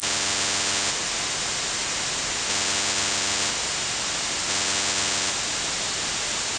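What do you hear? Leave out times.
A pure sine-wave test tone at 11,307 Hz, a single very high-pitched whistle held steady at one pitch and level throughout, played to test speakers or shake water and dust out of them.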